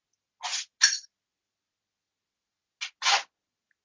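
A person sniffing through the nose: two quick pairs of short sniffs, one about a second in and one near the end.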